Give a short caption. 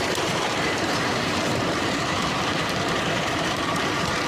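G-scale garden train's wheels rolling along the track, heard from on board the caboose: a steady rolling rattle with a few sharp clicks and a faint steady whine.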